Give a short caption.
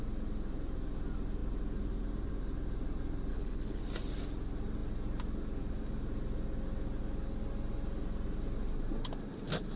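Car engine idling steadily, heard from inside the cabin.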